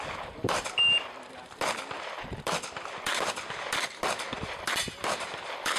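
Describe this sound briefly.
Handgun shots fired in a practical-shooting course of fire: about a dozen loud, sharp shots at uneven intervals, some as single shots and some as quick pairs.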